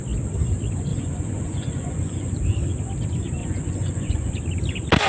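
Steady high-pitched insect drone with faint bird chirps, then, about four and a half seconds in, a single sharp, loud airgun shot.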